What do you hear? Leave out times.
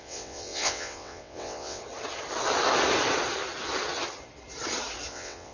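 Fine white powder tipped out of a small plastic tub into a large plastic bin, falling in several soft rushing pours.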